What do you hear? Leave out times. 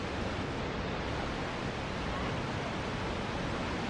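Reichenbach Falls: a loud, steady roar of falling water.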